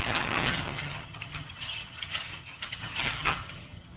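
Stiff Dacron sailcloth rustling and crinkling in irregular bursts as a sail is handled and lifted.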